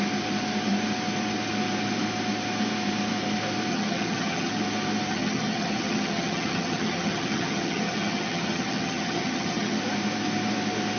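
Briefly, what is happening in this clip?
Steady cabin noise inside a Boeing 777-300ER taxiing after landing: its GE90 engines at idle thrust and the air-conditioning system, heard as an even hum with a constant mid-pitched tone.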